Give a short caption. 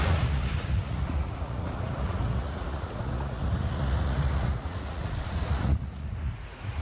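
Surf washing on a beach, with wind buffeting the camcorder microphone in a low rumble.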